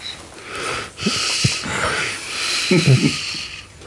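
A person breathing audibly in several long breaths, with a brief low voice sound about three seconds in.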